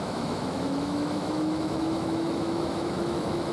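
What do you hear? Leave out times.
PKP Intercity EP09 electric locomotive hauling a passenger train away from a standstill, with a steady mechanical rush.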